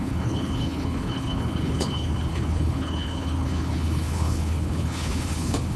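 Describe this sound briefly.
Spiral orbit bending machine running steadily while it rolls a metal profile through its rollers into a curved ring: a low motor hum with a hiss that swells now and then, and a few sharp clicks.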